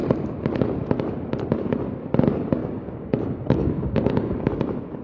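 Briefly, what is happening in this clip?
Aerial fireworks shells bursting in quick, irregular succession: many sharp bangs over a continuous rumble of overlapping reports.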